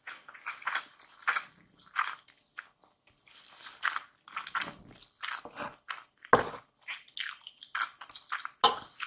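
Close-miked chewing of kimchi fried rice: many short, irregular wet mouth sounds. Toward the end, a wooden spoon scrapes up rice from a wooden plate.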